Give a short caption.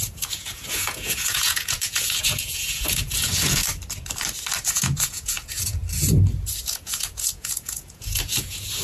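Origami paper being folded and creased by hand: irregular crackling rustles and short sharp strokes as fingers press and run along the folds.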